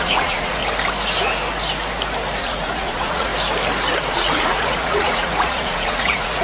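Steady rush of running water, with many short high chirps scattered over it.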